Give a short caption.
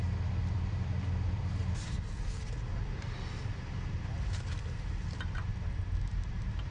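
A motor running with a low, steady rumble, with a few faint light ticks over it.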